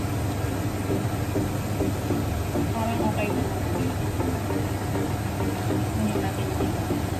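Kikiam frying in hot oil in a pan, with a steady sizzle and fine crackle over a low steady hum.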